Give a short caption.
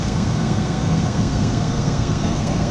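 Toronto subway train running through a tunnel, heard from inside the car: a steady low rumble of the train in motion.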